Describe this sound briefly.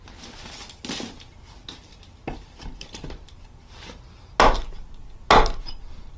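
Hatchet chopping a jacaranda plate blank on a tree-stump chopping block, hewing it round.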